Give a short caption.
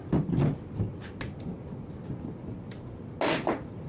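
Metal hand tools and alternator parts clinking and knocking as the alternator is taken apart in a bench vise.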